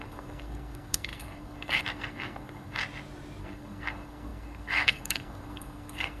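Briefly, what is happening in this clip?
Lock pick and tension tool working the pin-tumbler keyway of a Titan K padlock that has security pins: irregular sharp metallic clicks and short scraping rasps as the pick works the pins.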